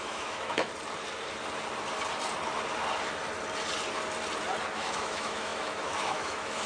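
Heavy engine running steadily, with a faint steady whine and a single click about half a second in.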